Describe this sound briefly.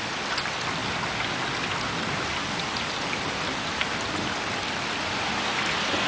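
Thunderstorm at night: rain falling steadily, with thunder rolling.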